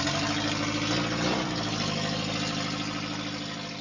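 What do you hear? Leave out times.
1969 Ford Capri's engine idling steadily.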